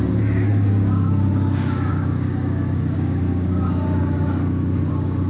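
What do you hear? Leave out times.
An engine idling steadily, a low, even drone.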